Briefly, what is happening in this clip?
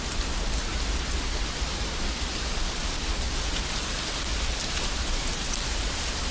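Heavy rain falling steadily, with occasional sharper drop ticks and a steady low rumble underneath.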